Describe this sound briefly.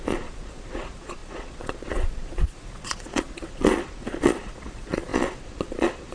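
Close-miked eating of crunchy chocolate snacks: crisp bites and crunches.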